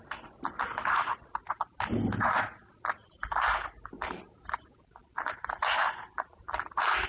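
Plastic 3x3 Rubik's cube being twisted by hand: a faint, irregular run of clicks and short scraping rasps as the layers are turned one after another through a solving algorithm.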